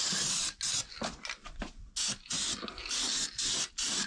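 Aerosol spray can of Duplicolor white engine enamel hissing in a quick series of short bursts as it is sprayed over a clear coat.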